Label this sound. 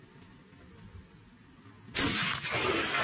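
gunshot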